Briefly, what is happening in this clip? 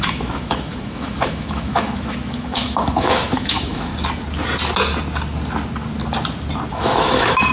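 A person chewing mouthfuls of rice and braised pork belly with preserved mustard greens close to the microphone, with irregular short clicks and smacks throughout.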